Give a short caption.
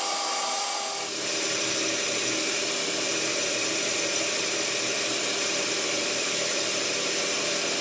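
Metal lathe running with a cast iron casting spinning in a four-jaw chuck, a steady machine whine made of several held tones.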